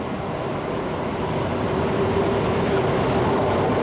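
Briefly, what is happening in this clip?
EH200 twin-unit electric locomotive hauling a freight train of flat wagons past at speed: a steady running rumble with a hum of the locomotive's motors and the wagons' wheels on the rails.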